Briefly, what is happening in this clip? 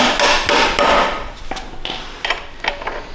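Metal knocks and clanks as a mini bike's front wheel, spacers and axle are fitted between the forks.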